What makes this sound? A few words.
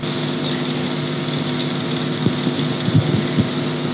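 electrical hum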